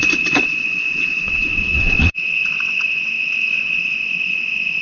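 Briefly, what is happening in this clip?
Crickets trilling in one steady, unbroken high-pitched tone.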